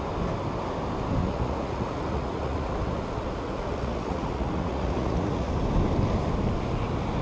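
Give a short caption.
Gulf surf breaking and washing below a fishing pier, a steady rushing that swells and eases, with wind buffeting the microphone.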